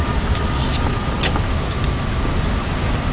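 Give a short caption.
Road and engine noise inside a moving car's cabin: a steady low rumble with scattered small clicks and rattles.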